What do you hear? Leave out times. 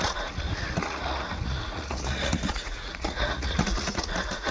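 Mountain bike riding fast down a rough forest dirt trail: a continuous rumble of tyres on dirt, with frequent knocks and rattles as the bike goes over bumps and roots.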